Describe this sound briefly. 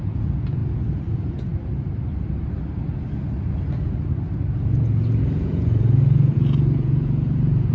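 A domestic long-haired cat purring steadily as it is stroked.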